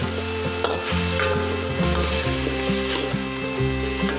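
Beef and eggplant stir-fry sizzling in a metal wok while a metal spatula turns it, with scraping clicks of the spatula against the pan; the sharpest clack comes a little under a second in.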